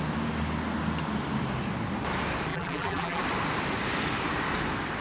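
Steady motor-vehicle road noise. A low engine hum fades out in the first second, and the sound shifts abruptly to a brighter, hissing road noise about two seconds in.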